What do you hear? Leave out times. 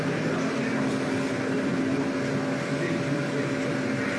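Woodworking machinery running in a steady hum with a constant tone, from a CNC wood lathe and its dust extraction unit.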